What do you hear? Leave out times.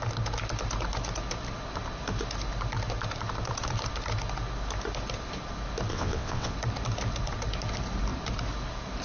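Typing on a computer keyboard: a quick, irregular run of key clicks as a sentence is typed out, over a steady low hum.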